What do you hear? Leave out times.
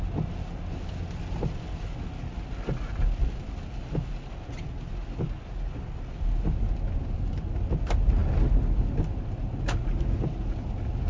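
Cabin noise inside a Lexus LX 470 driving on a wet highway in the rain: a steady low road rumble with the hiss of tyres on water and scattered small ticks.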